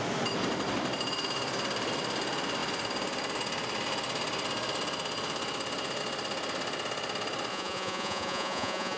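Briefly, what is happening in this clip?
B800 demolition machine's hydraulic hammer pounding continuously against a furnace's refractory brick lining, breaking it out.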